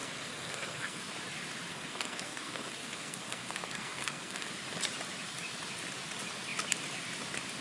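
Small wood fire crackling: a steady hiss with scattered sharp pops.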